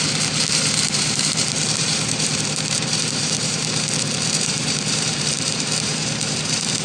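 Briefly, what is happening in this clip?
Arc welding on a steel plate test coupon.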